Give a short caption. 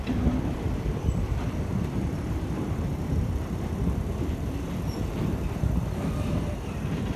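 Passenger train running, heard from aboard a carriage: a steady low rumble and rattle from the wheels and car body.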